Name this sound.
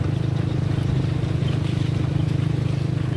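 tractor engine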